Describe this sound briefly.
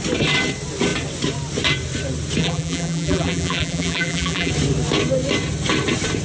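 Chowmein being stir-fried in a wok.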